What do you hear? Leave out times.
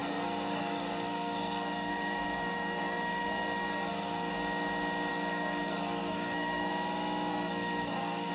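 Electric motor spinning a disc of neodymium magnets at high speed beneath a copper strip, running with a steady whine.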